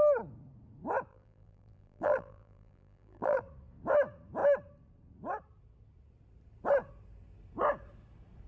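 Beagle barking in alarm at something unfamiliar: one long, drawn-out bark at the start, then eight short barks at about one a second.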